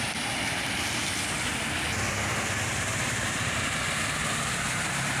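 Road traffic on a wet highway: vehicles passing with engines running and tyres hissing through standing water, the hiss growing stronger about one and a half seconds in.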